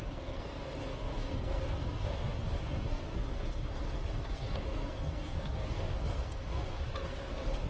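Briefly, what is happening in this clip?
Steady low rumble of wind buffeting a bike-mounted action camera's microphone while cycling, mixed with rolling tyre and road noise.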